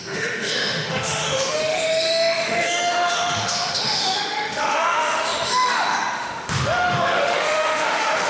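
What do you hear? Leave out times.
Basketball dribbling on a hardwood gym floor during play, with players' and spectators' voices and shouts echoing in the gym, and a few short high squeaks.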